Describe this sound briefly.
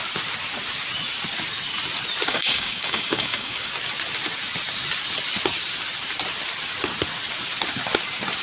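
Small wood campfire crackling faintly, with scattered sharp pops and snaps over a low hiss.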